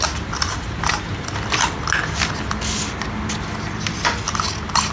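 Irregular small clicks and scrapes of an incandescent bulb's metal screw base being turned by hand into a black plastic screw-in lamp holder, with a sharper click about two seconds in.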